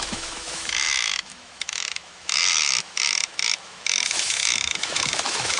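A rapid mechanical ratcheting clatter that starts and stops abruptly in bursts of roughly half a second to a second.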